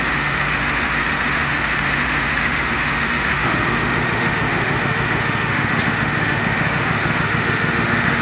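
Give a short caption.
Tow truck engine running steadily at idle, with a little change in tone in a few places.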